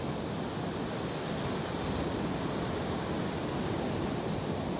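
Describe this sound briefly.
Atlantic Ocean surf on a sandy beach: a steady rushing wash.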